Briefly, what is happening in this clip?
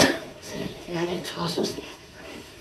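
A man coughing.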